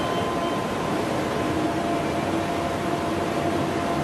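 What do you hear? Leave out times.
RYOBI 758P eight-colour long-perfecting UV sheetfed offset press running at production speed: a loud, steady mechanical drone with a few steady whining tones over it.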